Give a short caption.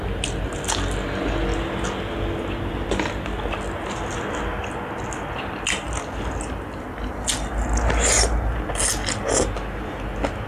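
A person chewing food close to a lapel microphone: steady crunching with many sharp mouth clicks and bites scattered throughout.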